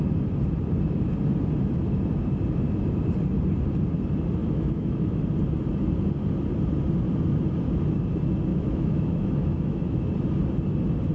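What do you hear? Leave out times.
Airbus A319 jet engines and airflow heard from inside the passenger cabin over the wing: a steady, even rumble with a faint high whine on top.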